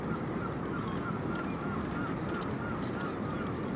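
Fishing reel being wound in against a fish on the line, giving a small rhythmic squeak about three times a second.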